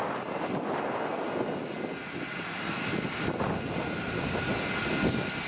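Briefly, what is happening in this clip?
Jet airliner engines at takeoff thrust: a steady, loud roar with high whining fan tones over it.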